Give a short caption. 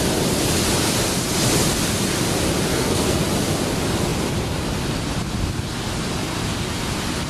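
Ocean surf breaking, a steady rush of white water that swells and eases, with wind on the microphone.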